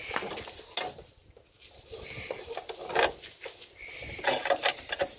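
Metal clicking and scraping as the gland and chrome piston rod of a Woods BK-7500 backhoe boom cylinder are worked out of the cylinder barrel by hand. One sharp click comes about half a second in, then two spells of clattering and scraping.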